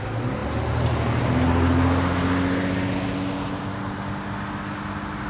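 A car driving past, its tyre and engine noise swelling to a peak about two seconds in and then fading. A low steady hum sets in partway through and carries on.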